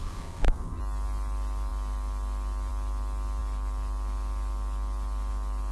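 Steady electrical hum with a stack of even overtones, broken once by a sharp click under a second in.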